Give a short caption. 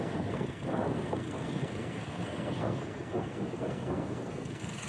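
Motor scooter ride: a small motorcycle engine running steadily under wind rushing over the microphone.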